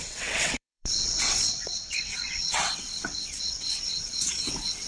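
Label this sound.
insects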